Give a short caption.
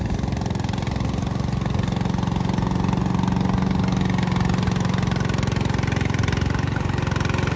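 Petrol engine of a tracked remote-control mower (EGN EG750) running steadily while the mower cuts grass.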